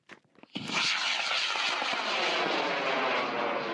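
High-power model rocket motor lighting with a sudden loud roar under a second in, holding steady as the rocket boosts straight up on its smoke trail.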